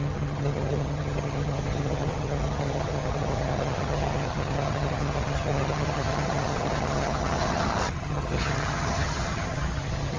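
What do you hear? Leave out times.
Steady, loud rushing noise with a low drone beneath it: an off-road Jeep on the move, with wind buffeting the microphone.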